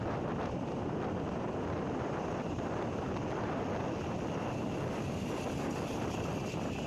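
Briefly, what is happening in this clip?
Wind rushing over the microphone of a moving motorcycle, with the motorcycle's road noise underneath.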